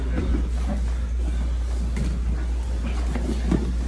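A steady low rumble runs under grappling on gym mats: bodies scuffling and shifting on the mat, with faint voices in the background.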